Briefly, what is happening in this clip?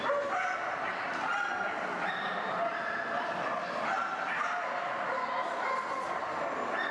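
Dogs barking and yipping over and over, many short barks overlapping, with voices underneath.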